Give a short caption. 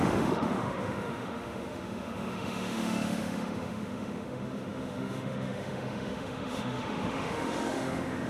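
Yamaha R15 v2 motorcycle's single-cylinder engine running while the bike moves off slowly.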